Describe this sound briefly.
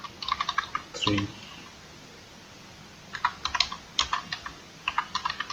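Computer keyboard being typed on: short runs of quick key clicks with pauses between them.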